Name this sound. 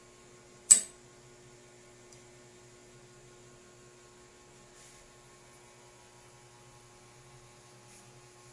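knock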